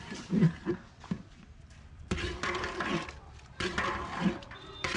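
A long metal paddle stirring biryani rice in a large aluminium pot, scraping and clinking against the pot's metal, amid voices talking.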